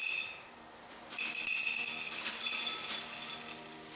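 Blue copper sulfate crystals poured into a glass Erlenmeyer flask: a gritty, clinking rattle of crystals hitting the glass. It comes in two pours, with a short pause about half a second in, and the second pour tapers off.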